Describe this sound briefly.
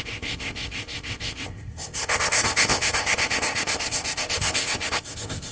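Brass part rubbed back and forth on abrasive paper in quick, even strokes, flat-sanding its hex face.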